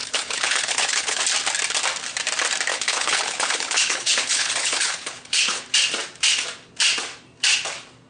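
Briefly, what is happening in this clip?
A handheld object shaken hard and fast, making a dense, continuous rattle.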